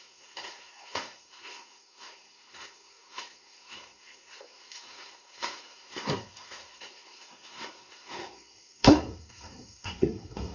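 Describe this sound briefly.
Insects chirring steadily.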